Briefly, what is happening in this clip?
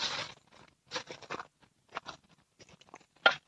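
Thin plastic bag crinkling and rustling in short irregular bursts as hands open it and reach inside.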